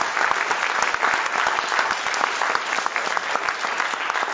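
Audience applauding, with dense, steady clapping.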